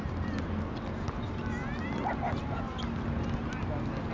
New Taipei City, Taiwan - Evening in the park
Dog, kids, basketball, Traffic Noise, Rode NT4+Zoom H4n